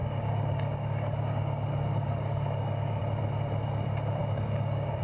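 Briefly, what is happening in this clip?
Internal combustion engine and geared driveline of a two-foot gauge geared locomotive running steadily along the track, heard from beneath the frame.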